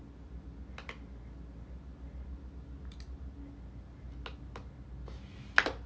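Scattered clicks from a computer keyboard and mouse, about five over several seconds, the loudest near the end, over a low steady hum.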